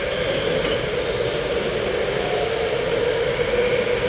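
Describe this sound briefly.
Steady machine whir with a droning pitch that wavers slightly, and a few faint clicks.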